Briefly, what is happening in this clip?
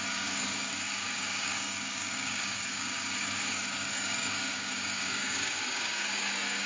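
Vacuum pump unit of a single-bucket milking machine running steadily with a whining motor hum.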